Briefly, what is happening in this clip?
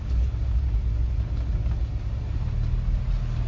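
Jeep Wrangler driving slowly over a sandy beach road, a steady low rumble of engine and tyres heard from inside the cabin.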